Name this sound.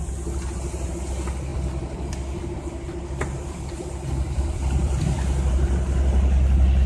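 engine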